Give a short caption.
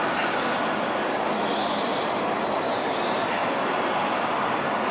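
Steady outdoor background noise, a low even hum, with a few faint, short, high bird chirps scattered through it.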